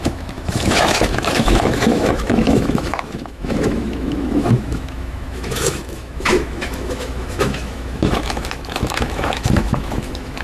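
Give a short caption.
Plastic shrink-wrap crinkling and cardboard rustling as shrink-wrapped trading card boxes are handled and moved, with irregular crackles and a few sharper clicks.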